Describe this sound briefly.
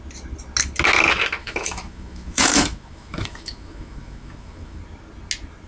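Small hard objects being handled and clattering on a tabletop.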